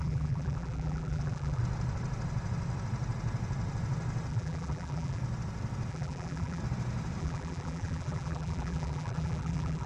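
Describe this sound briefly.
Go-kart engine idling steadily, a low even drone with no revving.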